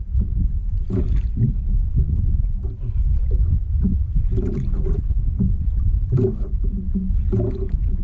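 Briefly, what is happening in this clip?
Wind buffeting the microphone and water slapping against the hull of a small outrigger boat.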